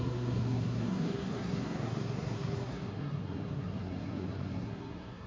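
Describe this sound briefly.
A Cub Cadet XT1 lawn tractor's twin-cylinder Kohler 7000 series engine starts at once on choke and runs fast, the quick start of a correctly adjusted choke.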